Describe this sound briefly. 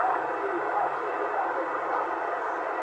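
Yaesu FT-450 transceiver's speaker output on the 27 MHz CB band in upper sideband.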